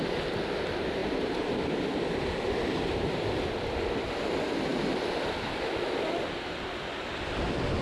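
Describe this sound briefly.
Ocean surf breaking and washing over a rocky beach, with wind buffeting the microphone.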